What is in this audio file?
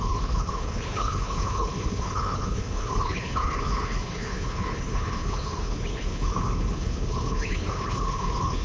Sound of Jungle
Early morning sound in a coffee estate.
birds, field-recording, forest, jungle